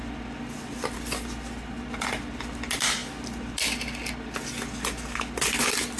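A Pringles can being opened by hand: the plastic lid coming off and the foil seal being peeled, a scattering of small clicks and crinkles, busiest near the end.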